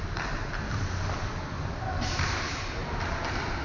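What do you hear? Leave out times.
Game sounds in a large indoor sports hall: a steady low rumble and hubbub, broken by several sharp thuds and knocks.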